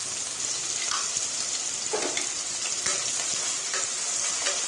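Freshly chopped onions sizzling steadily in hot mustard oil, with a wooden spatula stirring them and giving a few soft scrapes against the pot.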